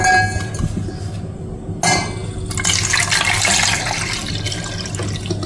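An egg set down into a stainless steel pot with a sharp clink, and a second clink against the pot about two seconds in. From about three seconds in, water is poured from a saucepan and splashes over the eggs in the pot, filling it.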